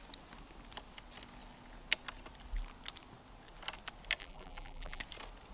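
A small dog chewing and gnawing a wooden stick: irregular sharp cracks and crunches of wood between its teeth, the loudest a little after two seconds in and again around four seconds in.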